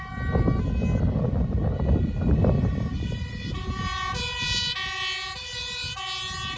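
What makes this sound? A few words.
siren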